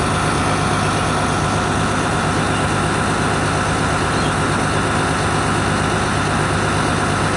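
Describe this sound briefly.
Mobile crane's engine idling steadily, a constant low hum.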